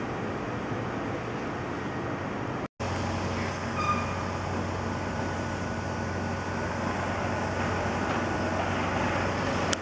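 Street traffic noise with a steady low engine hum, broken twice by abrupt cuts to silence where the shots change.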